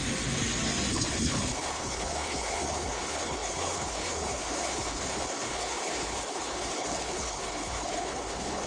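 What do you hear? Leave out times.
Vacuum cleaner running as its hose sucks debris off the cylinder head around the glove-plugged intake ports. A steady noise with a high whine.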